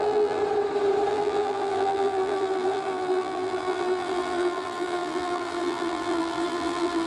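Siphon-type spray oil burner firing into a steel tube, giving a loud steady pitched drone over a rushing noise. The pitch sinks slowly as it runs.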